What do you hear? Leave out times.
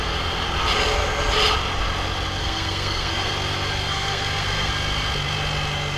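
A motorcycle engine runs under way with road noise.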